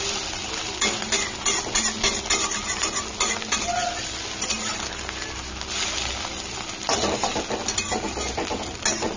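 Omelette frying in hot oil in a kadai, a steady sizzle, with a flat steel spatula scraping and tapping against the pan as the egg is broken into pieces and stirred. The taps come in quick clusters, thickest from about one to three and a half seconds in, with sharper knocks later on.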